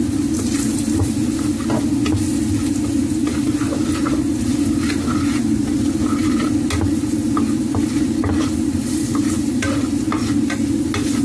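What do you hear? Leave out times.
Garlic, ginger and curry spices frying in oil in a nonstick pan.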